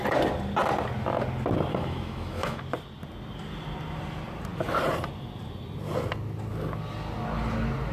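Handling of a cardboard watch box: several sharp knocks and scrapes in the first three seconds, then softer rubbing, as the rigid inner case is pushed up out of its tight cardboard sleeve.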